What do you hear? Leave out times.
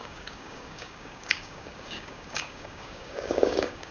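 Close-up mouth sounds of a person chewing steamed chicken momo dipped in soup: a run of soft, wet chewing clicks and smacks.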